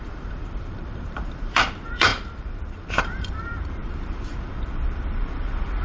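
Knife work on a branch laid on a wooden chopping block: three sharp knocks as the blade is struck into the wood, two loud ones close together about one and a half seconds in and a lighter one a second later.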